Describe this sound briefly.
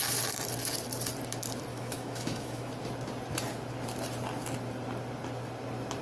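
Dry, powdery white chunks being broken and crumbled by hand over aluminium foil.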